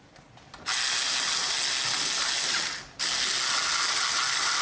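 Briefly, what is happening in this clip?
Cordless electric screwdriver running as it drives screws through a deadbolt lock's mounting plate.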